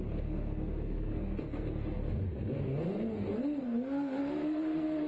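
Suzuki GSX-R 750 inline-four motorcycle engine in a Trabant race car, heard from inside the cabin. It idles with a low rumble, then about halfway through it revs up, blips up and down, and is held at raised revs, waiting to launch.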